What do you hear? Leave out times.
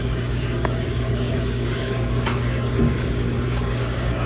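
Steady low machine hum that holds one level throughout, with a couple of faint knocks.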